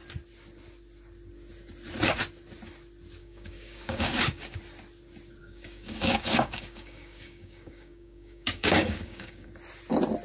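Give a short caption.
Kitchen knife cutting carrots into strips.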